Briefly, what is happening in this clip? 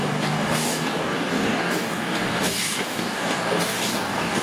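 Two coupled Class 221 Super Voyager diesel-electric units departing under power and passing close by. Their underfloor diesel engines run steadily, and the wheels click repeatedly over the pointwork.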